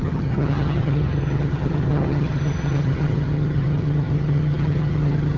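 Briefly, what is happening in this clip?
Motorcycle engine running steadily while riding, with the bike rattling over a rough, stony dirt road.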